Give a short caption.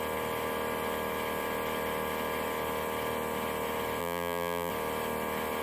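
Small airbrush compressor running with a steady hum.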